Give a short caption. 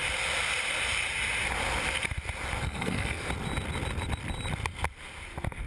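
Wind rushing over a skydiver's camera microphone.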